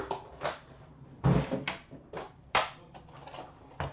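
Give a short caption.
Hands unpacking a box of hockey cards: a run of short taps, knocks and crinkles as the wrapping comes off and a metal tin and its inner cardboard box are handled and set down.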